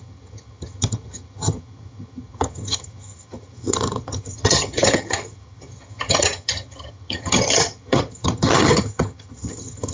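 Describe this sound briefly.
Plastic handling noise: a LEGO boat hull and parts clicking, scraping and knocking against a hard plastic box in irregular bursts.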